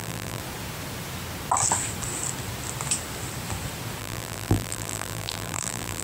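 A few scattered clicks over near silence, the sharpest about one and a half seconds in, with a short low thump about four and a half seconds in; they come from a computer mouse as the pointer moves over a web page's links and a page link is clicked.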